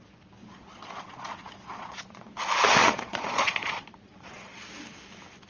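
Red paper McDonald's fries carton crinkling and rustling as it is handled and the fries are tipped out of it, loudest about two and a half seconds in, with softer rustles just before.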